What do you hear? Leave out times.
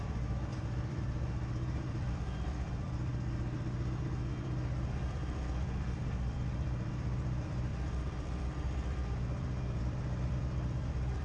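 Ursus tractor's diesel engine running steadily under load while pulling a cultivator across the field, heard from inside the cab.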